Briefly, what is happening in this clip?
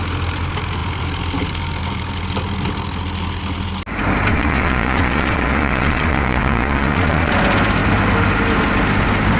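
Farm tractor engine running steadily under load while it drives a rear rotary mower cutting tall grass.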